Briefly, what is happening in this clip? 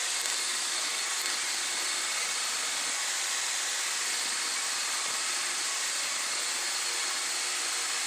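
Portable band saw running steadily, its blade cutting through the risers and sprues of a rough aluminum sand casting.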